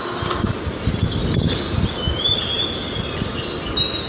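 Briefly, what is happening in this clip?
Birds chirping and twittering. A few brief rustles and snaps of dry twigs are heard as they are handled and laid into a small fire pit.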